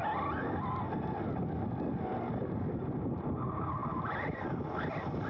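Onboard sound of a Serpent SRX2 2wd electric RC buggy on artificial turf: a steady rumble and rattle of the chassis and tyres over the turf, with the electric motor's whine rising and falling with the throttle, clearest about four to five seconds in.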